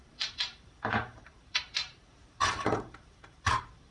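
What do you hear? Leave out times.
Plastic toy fruit and vegetable pieces clicking and knocking against each other and on a wooden cutting board, with a few short rasps of velcro as the halves are pulled apart.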